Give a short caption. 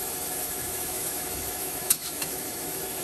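Noodles stir-frying in a wok: a steady sizzle.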